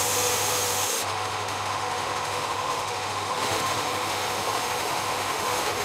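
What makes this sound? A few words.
drill press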